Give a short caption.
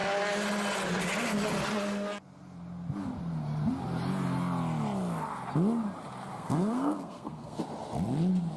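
Rally car engines at racing speed on a tarmac stage.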